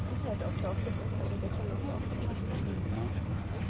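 Steady low rumble inside a passenger train carriage as it moves slowly along a station platform, with faint passenger voices over it.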